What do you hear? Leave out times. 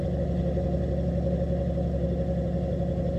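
A fishing boat's engine running steadily: an even, unchanging drone with no change in speed.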